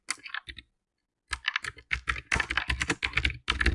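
Typing on a computer keyboard: a few scattered keystrokes, a pause of about a second, then a quick, dense run of keystrokes.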